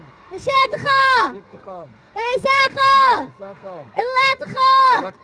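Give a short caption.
A boy's voice over a public-address system, shouting a Hebrew verse into the microphone word by word, with about five loud words separated by short pauses.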